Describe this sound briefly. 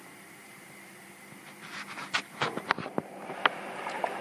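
Steady mechanical hum.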